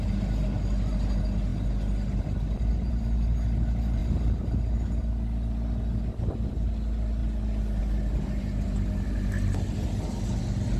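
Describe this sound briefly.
Blackpool open-top boat tram running at speed along the track: a steady rumble and hum from the electric tram, with wind on the microphone.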